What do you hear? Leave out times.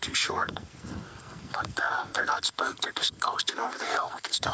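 A man whispering, in short phrases with brief pauses.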